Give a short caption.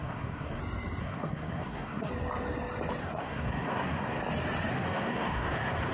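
Sperry track-inspection hi-rail truck running along the rails toward the listener and past, its engine and rolling noise growing steadily louder.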